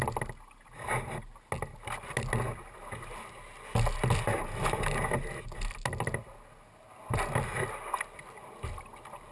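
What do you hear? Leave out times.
Kayak paddling.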